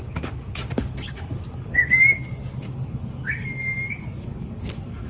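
A quick run of sharp mouth clicks, then two short high whistles, the second swooping up and held briefly: a person calling puppies' attention.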